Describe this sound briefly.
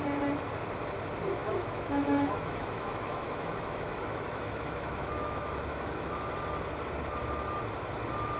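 Semi trucks' diesel engines rumbling past.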